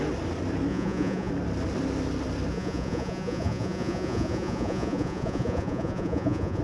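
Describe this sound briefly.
Dirt Super Late Model race car's V8 engine heard from inside the cockpit, its pitch rising and falling as the car goes around the track.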